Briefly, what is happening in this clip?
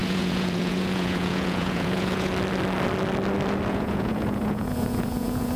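DJI Phantom quadcopter's four electric motors and propellers droning steadily, heard from the camera on board.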